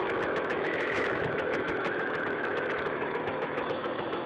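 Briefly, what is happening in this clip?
Jawa 50 Type 20 moped's small single-cylinder two-stroke engine running steadily at idle.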